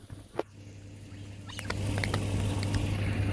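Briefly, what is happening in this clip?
Black swans pecking at grain scattered on sandy ground: soft scattered pattering and ticks, with a steady low hum underneath.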